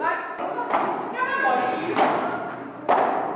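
Padel rackets striking the ball in a rally: three sharp knocks about a second apart, the last one the loudest, ringing a little in a large hall.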